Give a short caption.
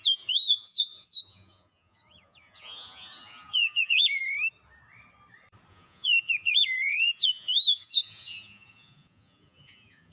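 Oriental magpie-robin (kacer) singing.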